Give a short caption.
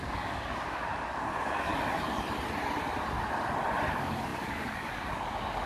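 Steady road traffic on a busy flyover: cars passing one after another with a low rumble, swelling louder several times as vehicles go by.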